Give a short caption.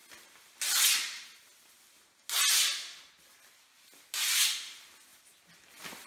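Nylon pneumatic cloth ripped by hand into strips along the length of the fabric.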